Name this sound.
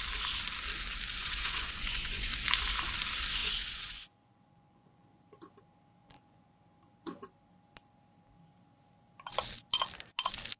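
powder scraping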